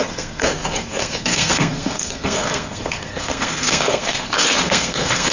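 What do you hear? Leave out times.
Scissors cutting into a brown paper mailer.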